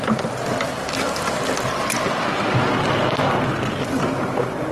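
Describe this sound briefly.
Scattered clicks, ticks and rustles of a landing net's mesh and frame as a barbel is handled in it, over a low steady outdoor background.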